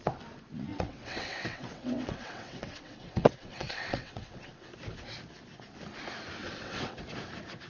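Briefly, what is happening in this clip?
Bingo dauber's felt-sponge tip being dragged across paper and dabbed down on it: irregular soft scrapes and light taps.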